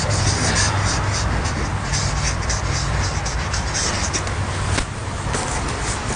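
Marker pen writing on a large paper sheet: faint scratchy strokes as a word is written out, with one sharp click about four and a half seconds in.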